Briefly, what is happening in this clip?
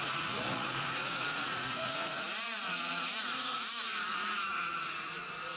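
Several radio-controlled model racing boats running at speed on the water, their motors' pitch wavering and rising and falling as they race and turn.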